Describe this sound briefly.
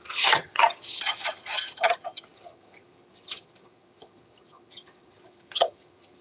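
Irregular metallic clinks, clicks and knocks of hand tools and hardware on a lathe's motor mounting plate, with a few short rattles, as its nuts and bolts are worked loose.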